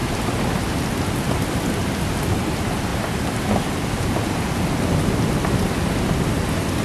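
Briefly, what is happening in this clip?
Heavy rain falling steadily: a continuous hiss with scattered sharp taps of drops hitting nearby surfaces.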